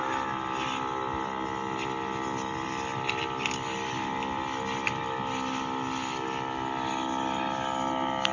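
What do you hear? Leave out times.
A small motor humming steadily at one even pitch, with a few faint clicks.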